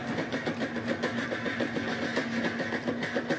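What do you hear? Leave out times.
Traditional drum and gong ensemble playing a fast, even beat to accompany a group dance, with a steady low tone running underneath.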